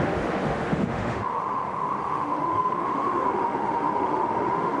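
Strong wind buffeting the microphone in a gusting rush. About one and a half seconds in it cuts to a steady, slightly wavering whine over a low rumble.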